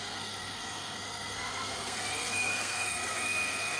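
Dibea F20 Max cordless stick vacuum's handheld unit running: a steady rush of air with a motor whine that dips slightly at first, then rises in pitch about two seconds in and holds there, as the power setting is switched up.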